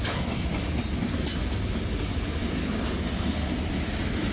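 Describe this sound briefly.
Freight cars of a CSX mixed freight train rolling past on steel wheels: a steady rumble with clickety-clack as the wheels cross rail joints.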